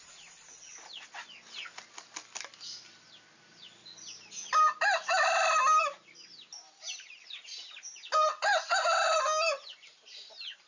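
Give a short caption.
Rooster crowing.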